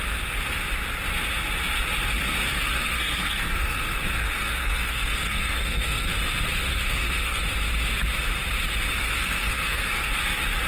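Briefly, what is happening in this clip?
Steady rush of wind noise on the microphone from airflow during paraglider flight.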